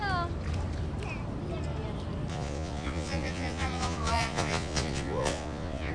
Pedestrian Mall Fountain, Iowa City
water, fountain, children, laughter